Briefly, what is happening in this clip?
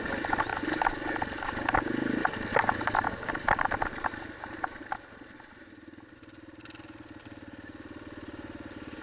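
Single-cylinder enduro motorcycle engine running on a rocky trail.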